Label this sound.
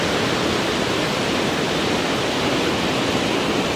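ocean surf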